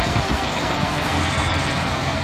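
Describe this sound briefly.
Heavy vehicle engines idling in stopped highway traffic.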